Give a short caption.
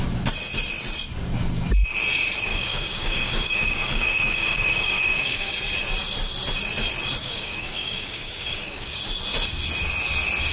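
Forged steel axe heads ground on a large motor-driven grinding wheel.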